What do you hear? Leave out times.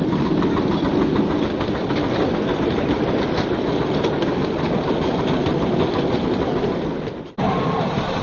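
Steam-hauled 10¼-inch gauge miniature railway train rolling along, its passenger coaches' wheels clacking over the rail joints in a steady run.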